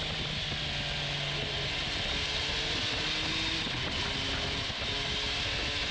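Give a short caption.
MV Agusta Turismo Veloce Lusso's three-cylinder engine pulling hard, its pitch climbing and dropping again and again as it runs up through the gears, over steady wind rush on the microphone.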